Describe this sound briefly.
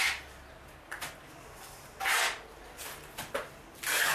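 Mason's trowel scraping over brickwork in short, irregular strokes.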